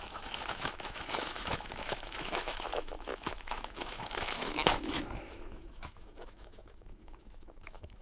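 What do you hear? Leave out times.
Plastic poly mailer bag crinkling and tearing as it is pulled open by hand.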